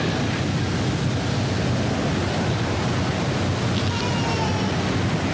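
Steady rushing background noise with no impacts, and a faint voice briefly about two-thirds of the way through.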